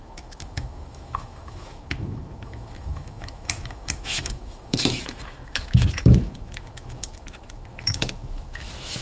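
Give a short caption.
Small clicks and light knocks of paintball marker frame and grip parts being handled and worked apart by hand.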